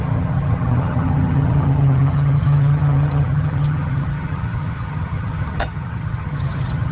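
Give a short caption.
Low rumble of road traffic.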